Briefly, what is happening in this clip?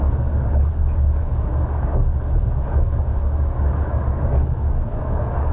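Bus driving at steady speed, heard from inside the driver's cab: a steady low rumble of engine and road noise.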